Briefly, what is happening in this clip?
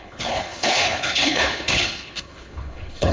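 Metal cooking pots and lids being handled, knocking and clinking against each other and the stovetop: about half a dozen separate knocks, each with a short metallic ring.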